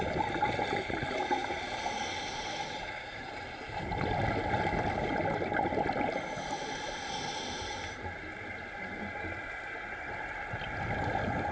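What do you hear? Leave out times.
Scuba regulator breathing heard underwater.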